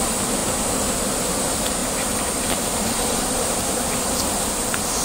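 A swarm of honeybees buzzing steadily around a wild hive cut open in a tree trunk, with a few faint ticks.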